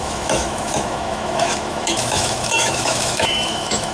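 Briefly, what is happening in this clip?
Bacon sizzling as it fries in a pot, with a metal spoon stirring it and clinking against the pot several times.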